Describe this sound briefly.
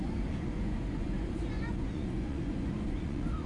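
Steady cabin noise inside an Airbus A320-214 on its landing approach: its CFM56 turbofan engines and the airflow make a constant low rumble with a faint steady hum above it.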